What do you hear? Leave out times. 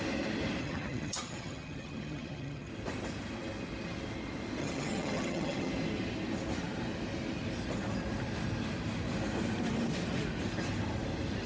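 Double-stack intermodal container cars rolling past, steel wheels rumbling and clacking steadily on the rails.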